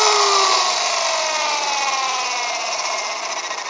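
E-flite Blade SR electric RC helicopter spooling down on the ground: the motor and drive whine falls steadily in pitch and fades as the rotor blades slow.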